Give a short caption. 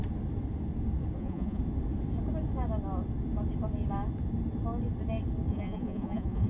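Airliner cabin noise while taxiing after landing: a steady low rumble from the engines and the rolling aircraft, with a faint steady hum.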